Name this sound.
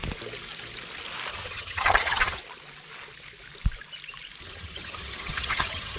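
cat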